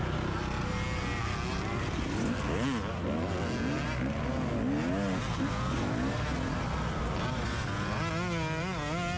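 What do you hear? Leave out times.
Two-stroke dirt bike engines revving hard and unevenly in a pack, the rider's KTM 250 EXC loudest, its pitch rising and falling with the throttle.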